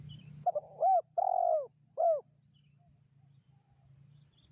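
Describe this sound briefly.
Spotted dove cooing.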